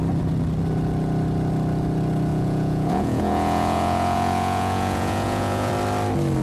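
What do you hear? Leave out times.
Motorcycle engine running under way. Its pitch climbs with the throttle.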